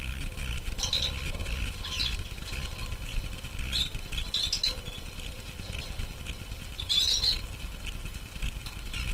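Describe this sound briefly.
Rosy-faced lovebirds giving scattered short, high chirps and calls.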